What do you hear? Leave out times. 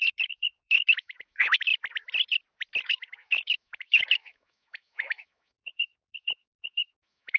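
Common quail calling.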